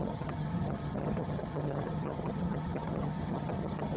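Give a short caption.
Outboard motor of an inflatable Zodiac boat running steadily under way, a constant low hum. Many short sharp slaps and clicks sound over it, with wind on the microphone.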